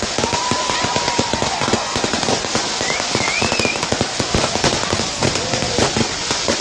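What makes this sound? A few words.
fireworks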